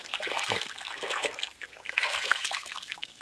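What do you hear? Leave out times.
Muddy water splashing and sloshing in irregular bursts as hands and legs churn through a shallow mud pit, groping for and grabbing a fish.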